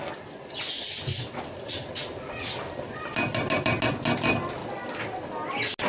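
Pot of rice and chickpeas boiling hard, bubbling and popping with hissy crackles, and a quick run of clicks about three seconds in.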